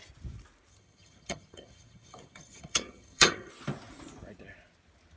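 A few sharp clicks and knocks, the loudest about three seconds in: a Nissan Armada's hood being unlatched and lifted open.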